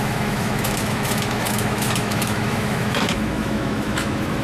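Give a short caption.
Steady hum of kitchen appliances, with scattered light clicks and taps from utensils and plastic containers being handled.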